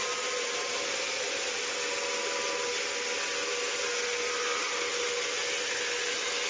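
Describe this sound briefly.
MJ1600E horizontal band sawmill cutting lengthwise through a log: the steady hiss of the band blade in the wood over a steady machine hum.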